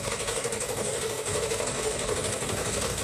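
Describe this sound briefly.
Homemade generator's petrol engine, turning an induction motor used as the alternator, running steadily under a load of nearly 2 kilowatts.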